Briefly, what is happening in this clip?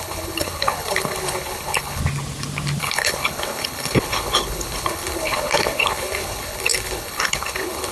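Cat eating dry kibble from a bowl.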